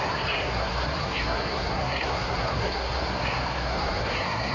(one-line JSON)
{"title": "Shuishang Ln., Puli Township, Nantou County - Beside streams", "date": "2015-09-03 06:26:00", "description": "Beside streams, Insect sounds, Birds singing, Chicken sounds\nZoom H2n MS+XY", "latitude": "23.94", "longitude": "120.92", "altitude": "474", "timezone": "Asia/Taipei"}